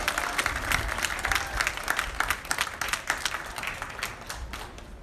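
Crowd applauding with hand claps, the clapping thinning out and dying away near the end.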